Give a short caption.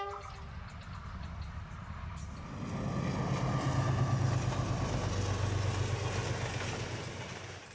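A diesel locomotive horn sounds briefly.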